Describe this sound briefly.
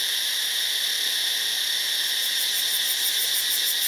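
Steady high-pitched insect chorus, several shrill tones layered over one another with a fine rapid pulsing in the highest one.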